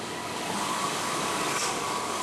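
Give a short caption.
HP wide-format inkjet printer printing.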